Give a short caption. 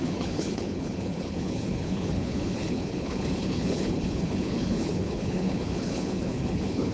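Coal train's hopper cars rolling past close by: a steady rumble of steel wheels on rail, with repeated clicks as the wheels cross rail joints.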